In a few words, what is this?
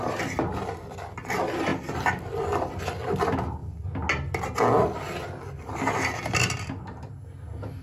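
ladle stirring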